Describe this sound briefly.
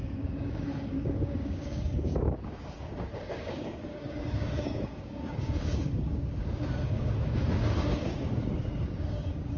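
BNSF double-stack intermodal freight train approaching.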